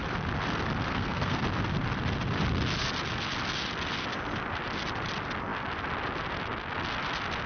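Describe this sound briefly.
Wind buffeting the microphone of a camera on a moving bike, with a steady low road rumble underneath.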